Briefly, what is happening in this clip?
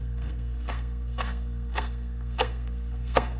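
Chef's knife chopping green onions and parsley on a wooden cutting board.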